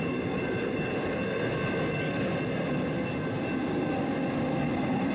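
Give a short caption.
Electric suburban trains (Comeng and Siemens sets) running past close by: a steady rumble of wheels on the rails, with a couple of thin, steady high tones over it.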